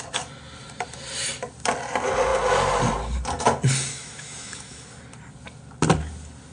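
Handling noise of a person moving at a desk: scattered small clicks and taps, a longer rustle with a low rumble in the middle, and a single sharp thump near the end.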